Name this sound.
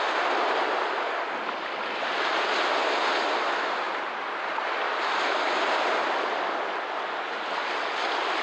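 lake waves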